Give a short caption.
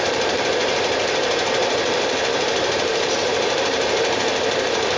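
Cine film projector running, a steady, even mechanical clatter that never rises or falls.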